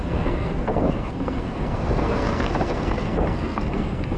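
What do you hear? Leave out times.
Mountain bike riding fast down a rough trail: steady wind buffeting the microphone, with the tyres and bike rattling and clattering over rough ground throughout.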